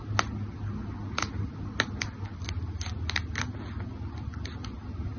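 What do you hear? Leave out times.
Cellophane wrapping on a small cardboard toy-car box being cut with a handheld plastic film cutter: scattered sharp clicks and crackles as the blade scrapes along the box edges.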